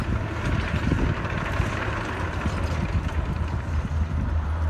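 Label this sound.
turboprop engines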